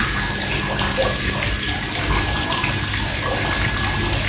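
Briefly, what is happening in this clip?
Small courtyard fountain trickling into its pool, faint and steady, with a steady low hum underneath.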